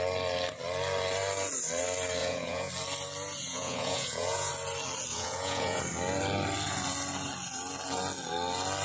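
Husqvarna 542RBS backpack brush cutter's two-stroke engine running at high speed while its nylon trimmer line cuts grass, its pitch dipping and recovering about once a second as the line bites with each swing.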